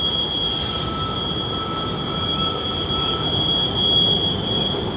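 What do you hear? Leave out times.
Freight train approaching on a curve.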